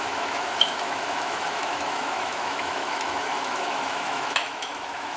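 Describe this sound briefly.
Pan of courgettes in hot syrup simmering with a steady bubbling hiss.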